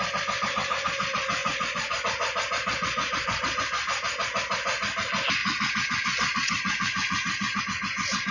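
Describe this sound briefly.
Outrigger boat's engine running at a steady cruise, with a fast, even chugging beat.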